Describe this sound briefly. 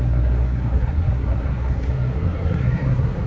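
Car driving along, heard from inside the cabin: a steady low engine and road drone with tyre noise.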